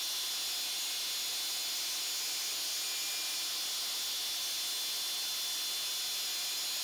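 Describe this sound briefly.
Table saw switched on.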